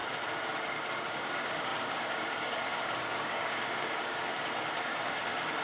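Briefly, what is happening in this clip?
Vertical milling machine running with a one-inch end mill plunging slowly into a brazed cast iron lever, cutting a slot.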